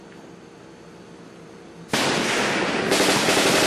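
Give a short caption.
Rushing, spraying water.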